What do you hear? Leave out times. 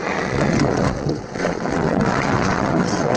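Shallow lake water splashing and sloshing as a person steps off a plastic boat and wades, with a few knocks against the hull.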